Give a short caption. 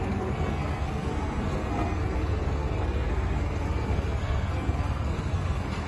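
Tow truck's engine running steadily with a low rumble while its crane lifts a van onto the truck bed.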